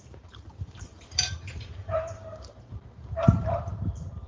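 Two short, pitched animal calls, about two seconds in and again about three and a half seconds in, over low rumbling noise, with a sharp click about one and a half seconds in.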